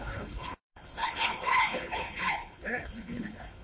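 People talking, the voices sounding like lively or overlapping chatter, with a sudden total dropout to silence for a moment just under a second in, like an edit cut.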